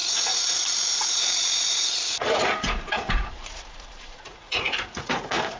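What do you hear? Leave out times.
TIG welding arc on stainless steel tube joints: four short welds, each a steady hiss that starts and cuts off abruptly.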